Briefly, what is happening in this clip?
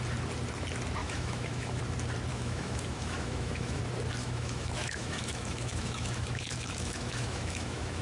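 Small dog gnawing on a bone: irregular wet chewing with scattered sharp crunching clicks.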